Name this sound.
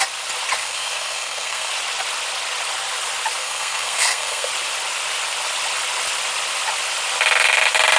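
rubber mallet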